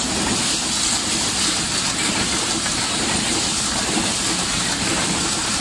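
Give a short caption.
Passenger trains hauled by HGMU-30 diesel-electric locomotives passing close on parallel tracks.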